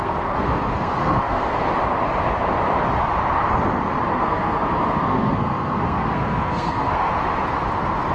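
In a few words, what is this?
wind noise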